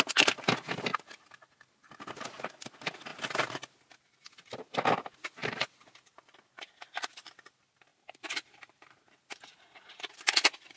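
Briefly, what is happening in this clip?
Doll packaging being handled and opened by hand: irregular rustling and scraping in spells, with a few sharp clicks.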